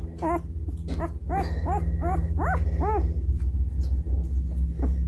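Young labradoodle puppy whimpering in a row of short, arched cries. The loudest cry comes right at the start and fainter ones follow about every half second, over a steady low hum.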